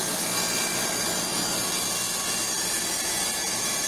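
Table saw running and ripping a bowed length of treated pine 2x6 fixed to a plywood sled, cutting a straight edge along it. The steady, loud saw noise does not change.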